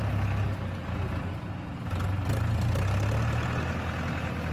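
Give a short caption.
Tractor diesel engine running as it pulls a mounted plough across the grass, its note swelling and easing several times, with a few short knocks.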